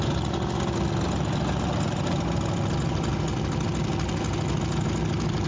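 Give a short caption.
Twin-turbo Camaro drag car running at the starting line beside another car.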